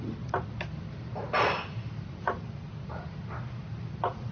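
Small carving chisel pushed by hand into a wooden board, cutting a small nick: a few sharp little clicks as the edge bites and chips break free, and one short scraping slice about one and a half seconds in.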